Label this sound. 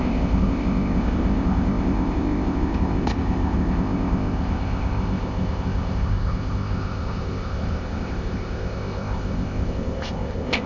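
excavator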